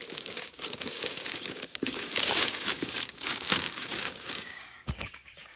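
Crinkling and rustling handling noise close to the microphone, loudest midway and easing off, with a single knock about five seconds in.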